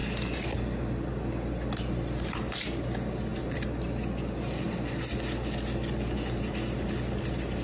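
Pokémon trading cards being handled: a few light clicks and slides as the cards are taken out of a freshly opened booster pack and sorted in the hand. A steady low hum sits underneath.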